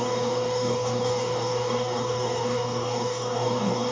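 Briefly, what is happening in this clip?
Steady machine hum, such as a fan or air-conditioning unit running, with a constant mid-pitched tone over a low drone.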